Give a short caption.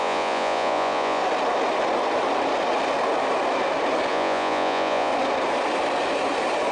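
Empty Northern Belle coaching stock, hauled by class 57 diesels, running close past the platform.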